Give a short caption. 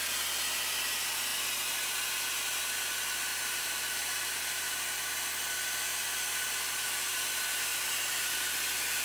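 Engine of a 1994 Ingersoll-Rand T3W water-well drill rig running steadily at idle during a test run.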